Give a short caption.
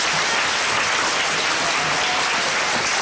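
Audience applauding.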